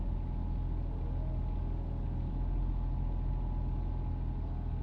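Kubota mini excavator's diesel engine running steadily while digging, with a faint steady whine above the engine note.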